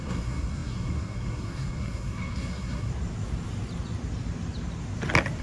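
Outdoor ambience: a steady low rumble with faint, short bird chirps now and then, and one sharp knock about five seconds in.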